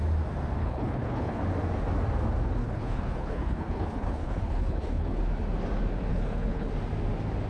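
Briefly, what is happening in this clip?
Street traffic.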